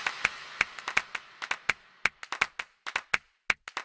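A crowd clapping: a dense burst of applause that thins out within a couple of seconds into scattered single claps.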